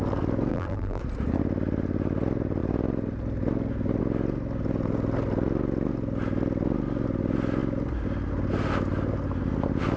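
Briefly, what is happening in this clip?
Honda CRF1100L Africa Twin's parallel-twin engine running steadily while riding over a loose, rocky gravel track, with a scraping clatter of stones under the tyres. Several sharp knocks as the bike hits rocks.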